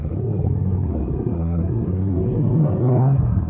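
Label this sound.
motorcycle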